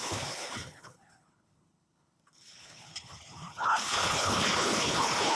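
Sea surf rushing on a beach, with wind noise on the microphone. It drops to near silence about one and a half seconds in and comes back louder about three and a half seconds in, and men's voices call out over it near the end.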